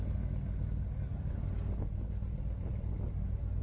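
BMW E36 3 Series race car's engine running steadily at low revs as the car creeps along, a low rumble with no revving.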